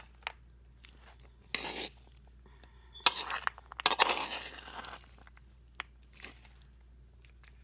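Metal spoon stirring and folding a chunky mayonnaise-dressed chicken salad in a bowl: several short wet, crunchy scraping bursts, the longest about four to five seconds in, with sharp clicks of the spoon against the bowl.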